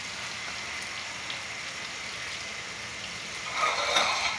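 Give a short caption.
Egg-dipped pav bread rolls sizzling steadily in ghee in a frying pan.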